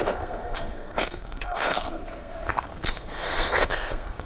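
Close-miked eating sounds: chewing with wet lip smacks and sharp clicks, and a longer breathy hiss about three and a half seconds in.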